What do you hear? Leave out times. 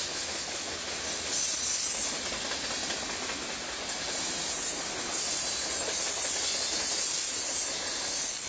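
Freight train cars rolling past close by: steady, loud rumble and rattle of steel wheels on the rails.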